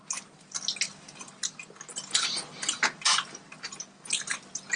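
People chewing and biting into pizza baguette: irregular short, wet mouth sounds, with one louder bite about three seconds in.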